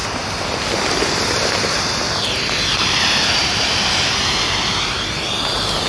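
Pyroland Giga Smoke 300 white smoke flare burning with a steady hiss; midway the hiss sweeps down and back up in pitch.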